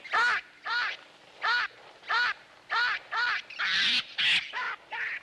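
Baboon giving short, arched screams about twice a second, heard through a hall's loudspeakers: a distress call from an animal whose fist is trapped in a hole in an ant-heap.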